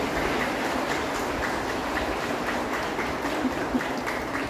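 A congregation applauding: dense, steady clapping at an even level.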